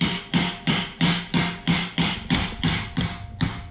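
Hammer striking steadily, about three blows a second, tapping a tight plastic part onto a climbing tree stand's tubing, with something laid over the end to keep it from breaking. A ringing tone carries between the blows.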